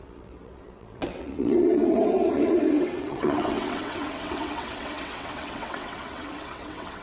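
A 2010s American Standard Madera toilet bowl flushing through its flushometer valve: a loud rush of water starts suddenly about a second in, peaks over the next two seconds, then tapers off over about four more as the bowl clears.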